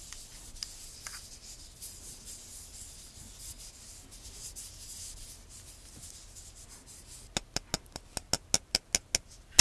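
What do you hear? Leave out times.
Soft close-up whispering.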